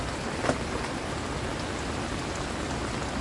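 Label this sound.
rain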